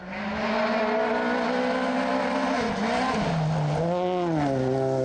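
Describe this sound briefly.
Rally cars at full throttle on a gravel special stage, three passes cut one after another.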